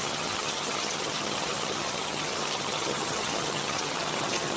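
Steady rain falling, an even hiss that holds without change.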